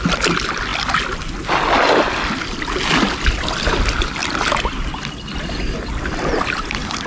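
Water splashing and sloshing in small irregular splashes, with a louder rush of water about one and a half seconds in.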